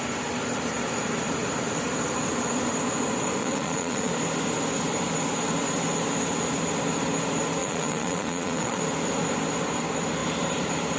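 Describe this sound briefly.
SANY SY365H crawler excavator's diesel engine running steadily under load while it digs and swings soil into a dump truck.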